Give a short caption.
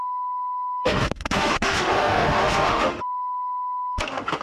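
A steady, single-pitched censor beep comes and goes several times, cutting in over the dashcam sound. Between the beeps come loud, noisy stretches of in-car sound with sharp knocks.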